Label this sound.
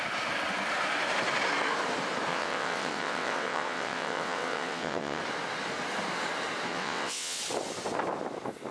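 train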